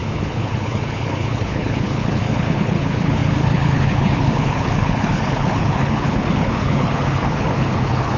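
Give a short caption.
Diesel engine of a loaded Hino three-axle truck labouring up a steep climb.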